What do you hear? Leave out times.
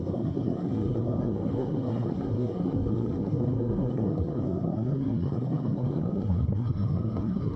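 Motorcycle running at a steady cruising speed, its engine noise mixed with heavy wind rush on the microphone and a thin, steady whine.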